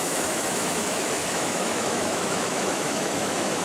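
Steady, even rushing din of a busy exhibition hall, with no distinct motor whine or tyre squeal standing out.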